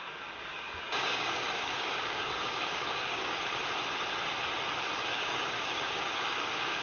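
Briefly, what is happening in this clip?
NER Q6 0-8-0 steam locomotive standing, with a steady hiss of escaping steam.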